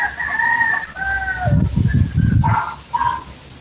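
A rooster crowing faintly, a drawn-out call held steady for about a second, then a second part that drops in pitch. Low thumps follow about halfway through.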